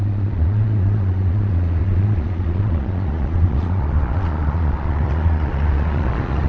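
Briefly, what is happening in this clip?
Road traffic: a steady low rumble.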